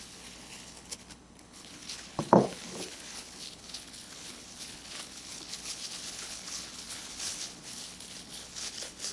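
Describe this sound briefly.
Clear plastic food-prep glove crinkling and squishing as a hand rubs a creamy paste over a raw ribeye steak, a steady run of fine crackles.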